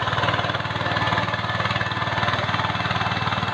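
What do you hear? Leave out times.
Two-wheel walking tractor's single-cylinder diesel engine running steadily under load, pulling a mud-leveling board through a flooded paddy on cage wheels.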